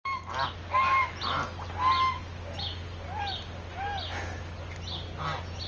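Birds calling: a series of short calls, each rising and then falling in pitch, about one a second, over a steady low hum.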